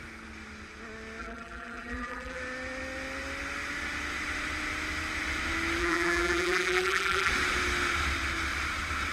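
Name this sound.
motorcycle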